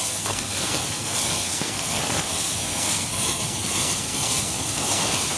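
Steady hiss of burning matches as a row of them catches fire, starting suddenly.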